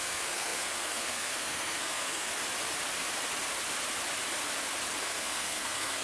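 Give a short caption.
Water cascading down a wide stepped stone waterfall wall, a steady rushing hiss of falling water.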